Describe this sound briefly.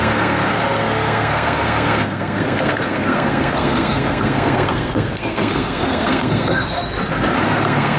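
Supreme SP 3020TD MSN single-needle automatic pocket setter sewing machine running and stitching, a steady mechanical noise with a few sharp clicks.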